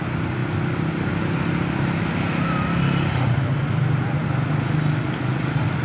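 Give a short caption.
Water jets of a dancing fountain splashing down into the pool, a steady rushing hiss, with faint voices of onlookers and a low background rumble.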